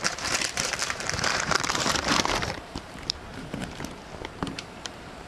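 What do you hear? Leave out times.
Spicy broth with pork sizzling and bubbling hard in a wide, hot pan.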